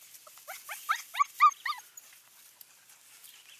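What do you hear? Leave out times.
Husky–shepherd mix puppies whining and yipping on and off.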